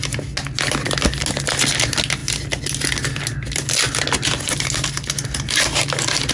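The foil wrapper of a 2019 Bowman baseball card pack crinkling and being torn open by hand: irregular crackles, with louder rips about three and a half seconds in and again near the end.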